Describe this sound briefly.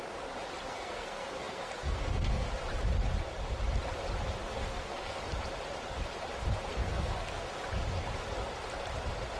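Steady rush of river water flowing over rocks.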